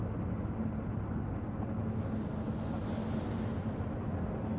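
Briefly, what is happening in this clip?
Engine idling with a steady low hum.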